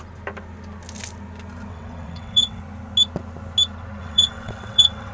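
A truck dashboard warning buzzer beeps five times, each beep short and high and about 0.6 s apart, over a steady low hum.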